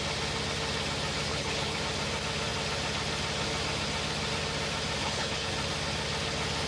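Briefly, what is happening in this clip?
Milking-system vacuum pump running steadily, pulling air through the clusters and milk pipeline to dry them out after washing.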